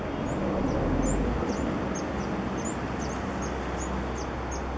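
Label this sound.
hummingbird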